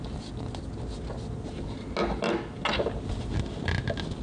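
Three sharp clinks in quick succession about two seconds in, then a couple of fainter taps: a fountain pen with metal trim knocking against hard surfaces as it is handled.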